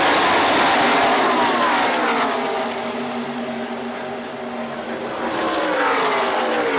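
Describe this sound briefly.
A pack of NASCAR Truck Series race trucks with V8 engines passes at full racing speed. The engine note falls in pitch as they go by, in two waves.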